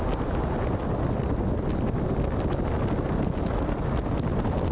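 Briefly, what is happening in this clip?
Piper Pawnee tow plane's engine running, heard from the aircraft under heavy wind rush on the microphone, a steady loud noise during the landing.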